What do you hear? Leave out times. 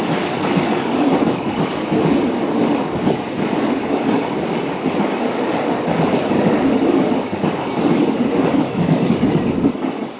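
Freight train of loaded container wagons rolling through a station at speed: a steady rumble with rhythmic clatter from the wagon wheels.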